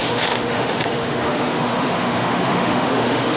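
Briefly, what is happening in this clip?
Steady rush of running water with a constant pump hum from the aquarium fish room's equipment, broken now and then by short crinkles and clicks of plastic fish bags being handled.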